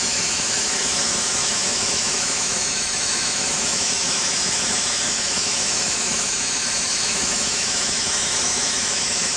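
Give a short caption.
Ultra-high-pressure water jet (1000–2500 bar) blasting steel from a lance nozzle: a loud, steady hiss whose highest part wavers slowly as the jet sweeps the surface, with a faint steady hum beneath.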